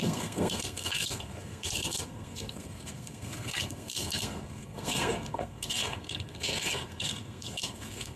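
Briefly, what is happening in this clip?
Lumps of dry, gritty dirt crumbled and squeezed by gloved hands, the powder and grit sifting down onto a heap in a steel tub.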